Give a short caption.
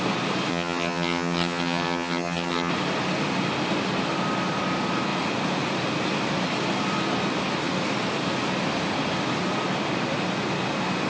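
Fire engine running steadily, a constant engine hum under a hiss.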